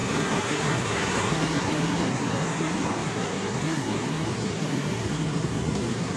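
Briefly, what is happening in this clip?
Ocean surf breaking and washing in, a steady rush of waves. Wind noise on the microphone blends into the rush.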